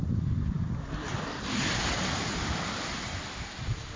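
Small North Sea waves breaking and washing up a sandy shore, a hiss that swells about one and a half seconds in and slowly fades, with wind rumbling on the microphone.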